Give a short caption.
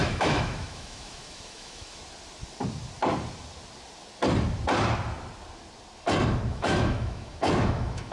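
Hammer blows on wooden framing, tapping a lifted roof-overhang piece into place on a shed truss.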